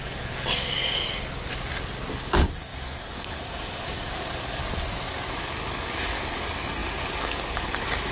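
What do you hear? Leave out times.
Steady low hum of the Kia Morning van's engine idling, heard from inside its cargo area, broken by a few sharp knocks.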